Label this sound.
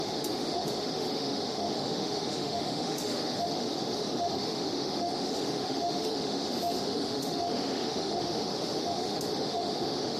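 patient monitor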